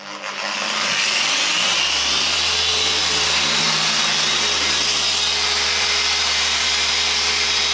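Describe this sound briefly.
A few faint clicks.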